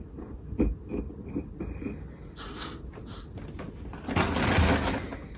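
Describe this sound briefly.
Small terrarium pebbles clicking and scraping against a glass jar as they are spread over akadama soil with a metal tool and fingers.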